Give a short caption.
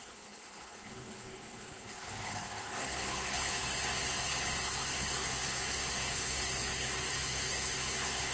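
Tormach PCNC 1100 CNC mill starting a programmed cut with a quarter-inch four-flute end mill.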